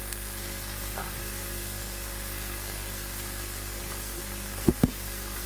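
Steady electrical mains hum with faint hiss, broken by two sharp knocks close together about four and a half seconds in.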